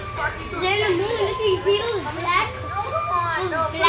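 Voices of several people talking and calling out over one another, not clearly worded, with a thin steady tone held underneath.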